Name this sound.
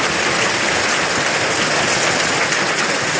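rain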